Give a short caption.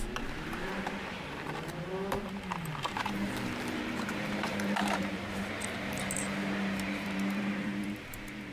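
Scattered plastic clicks, knocks and rattles from a Mini door trim panel being pulled off and the inner door-handle parts being handled, over a low steady hum.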